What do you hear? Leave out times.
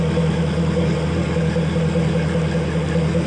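Mercury 250 hp outboard engine idling steadily out of the water, its telltale spitting a stream of cooling water, a sign that the water pump is working.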